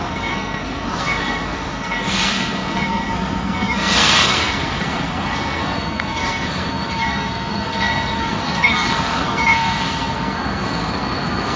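Kansas City Southern diesel locomotive and its double-stack container train rolling slowly past: a steady engine rumble with thin, steady high-pitched tones over it. Two brief hisses come about two and a half and four and a half seconds in.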